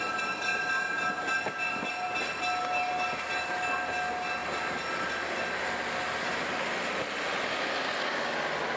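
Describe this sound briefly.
A steam locomotive and its passenger cars passing at close range, with high, steady ringing tones held over the train noise for most of the time.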